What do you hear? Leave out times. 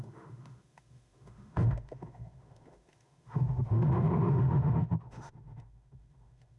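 Muffled underwater knocks, clicks and rumble from an action camera in a waterproof housing as a diver handles a speargun and a speared fish.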